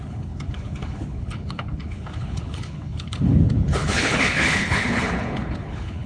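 Handling noise from hands pressing and routing wiring into the plastic chassis of an opened robot vacuum: light clicks at first, then a louder rustling scrape for a couple of seconds starting about three seconds in.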